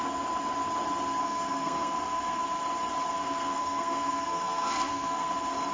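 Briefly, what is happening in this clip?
A sharp knock.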